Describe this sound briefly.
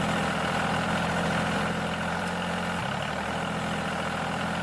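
Tractor engine idling steadily.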